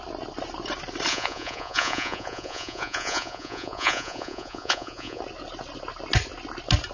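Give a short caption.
Irregular knocks, clacks and clinks of hard objects being handled and set against each other, some with a brief ring.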